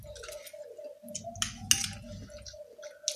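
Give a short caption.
Two people eating instant noodles with forks: close-up chewing, with scattered sharp clicks of forks against the plates and a few short breathy bursts, over a faint steady hum.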